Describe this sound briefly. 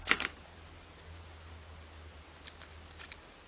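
Small plastic clicks and taps from a microSD card, its SD adapter and clear plastic case being handled.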